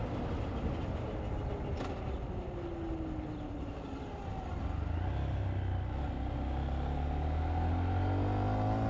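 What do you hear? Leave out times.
Honda Monkey's 124 cc single-cylinder engine running at a steady cruising speed.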